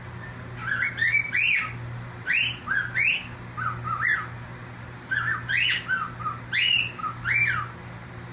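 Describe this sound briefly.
Cockatiel calling non-stop in protest at being kept in its cage for the night.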